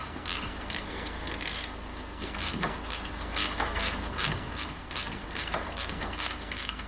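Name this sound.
ratchet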